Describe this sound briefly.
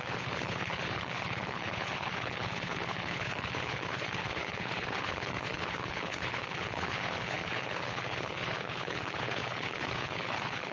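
Steady monsoon rain falling on wet crops and puddles, an even hiss, with a faint low steady hum underneath.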